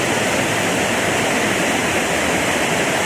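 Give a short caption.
Steady rushing splash of a large plaza fountain, its ring of water jets falling back into the basin.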